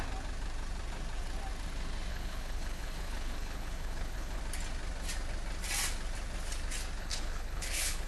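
Diesel dump truck engine running with a steady low rumble. From about four and a half seconds in, a series of short, sharp hisses, two of them longer.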